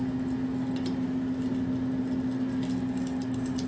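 Long acrylic fingernails scratching across bare skin on a man's upper arm in several short strokes, more frequent near the end, over a steady low hum.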